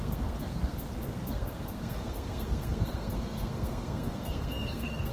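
An insect chirps in a fast, even, very high-pitched pulse over a low rumble. A short thin bird note sounds about four seconds in.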